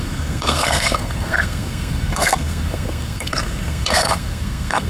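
A spoon stirring diced potatoes in a metal cooking pot: several short scrapes and a few light clicks of the spoon against the pot.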